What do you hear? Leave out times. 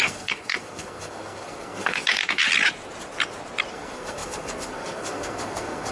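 Red foxes squabbling.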